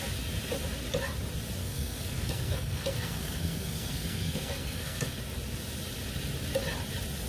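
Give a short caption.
Rice noodles and vegetables sizzling as they are stir-fried in a skillet.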